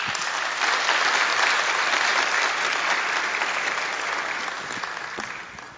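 Congregation applauding, a dense patter of many hands clapping that swells at once, holds, and dies away near the end.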